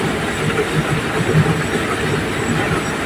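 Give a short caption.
Diesel-powered mobile corn sheller running steadily, a continuous machine drone with irregular rattling as cobs are fed in and shelled kernels pour out onto the heap.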